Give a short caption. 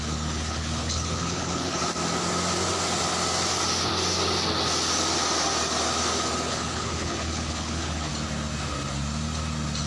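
Engine of an off-road vehicle driving on a rough, rocky dirt road, heard from inside the cab.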